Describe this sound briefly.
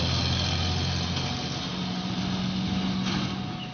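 Heavy diesel engines of road traffic and a train by a railway level crossing.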